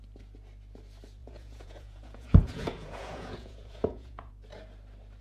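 A cardboard box being handled and opened by hand: light taps, then a sharp knock about two and a half seconds in, followed by about a second of cardboard scraping and rustling, and two smaller knocks shortly after.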